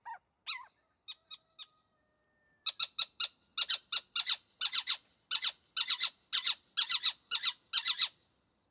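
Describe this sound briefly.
Little owl calling.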